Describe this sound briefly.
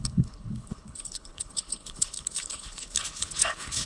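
Steps crunching through snow in a rapid run of small crackles.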